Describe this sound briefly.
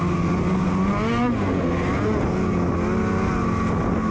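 Polaris Switchback Assault 850's two-stroke twin engine running under way as the snowmobile rides across open snow.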